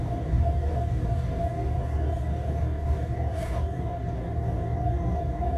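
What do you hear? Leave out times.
Shunting locomotive running along the track, heard from inside its cab: a steady low rumble with a constant whine over it. Scattered sharp clicks and knocks come and go.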